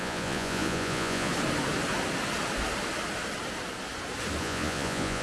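Sea waves washing onto a beach, a steady rushing hiss that swells and eases, with wind rumbling on the microphone.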